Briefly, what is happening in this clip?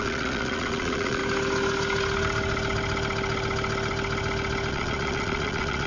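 Ford Ranger 3.2 five-cylinder diesel engine idling with a steady clatter, heard up close at the coolant expansion tank, which the owner says is noisy from combustion gas escaping past the cylinder head into the cooling system. He takes this for a head that needed skimming, not air pockets.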